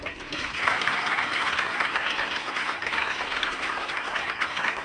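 An audience applauding: many people clapping together. The applause swells over the first second and then holds steady.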